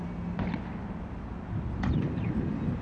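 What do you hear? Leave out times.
A steady low outdoor rumble broken by sharp clicks or cracks.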